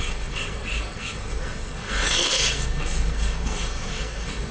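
Pencil lightly scratching on paper in short strokes as a circle is sketched, with one loud breath near the microphone about halfway through.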